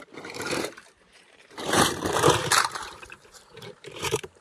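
Die-cast toy cars clattering and scraping in a plastic tub and being tipped out into shallow, stony creek water. The noise comes in about three bursts: at the start, around two seconds in, and briefly near the end.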